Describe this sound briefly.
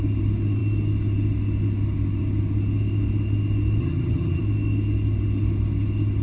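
Big articulated tractor's diesel engine, heard from inside the cab, running steadily under load while pulling a plough, with a deep constant drone and a faint high whine.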